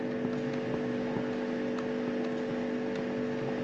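Steady electrical hum with faint hiss, and a few very faint ticks.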